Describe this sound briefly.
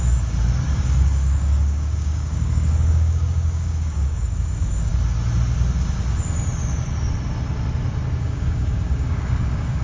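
The Scania N94UD bus's 9-litre DC9 inline-six diesel pulls with a heavy rumble, heard on board. Over it a loud, high turbo whistle rises and falls with the revs; it is the sign of a leaking turbo.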